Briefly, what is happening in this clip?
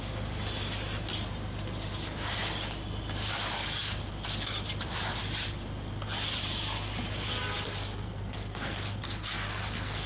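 Steel trowel and scraper spreading and smoothing wet screeding mix across a wall: a run of irregular scraping strokes, blade on coat, with two tools working at once.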